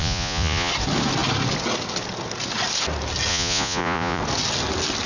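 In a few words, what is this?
cleaver chopping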